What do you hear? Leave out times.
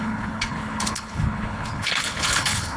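Coins fed one at a time into the coin slot of a Kis Wash laundry kiosk's payment panel.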